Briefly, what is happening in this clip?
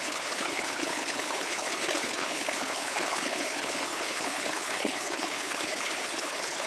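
Small mountain stream running over mossy rocks.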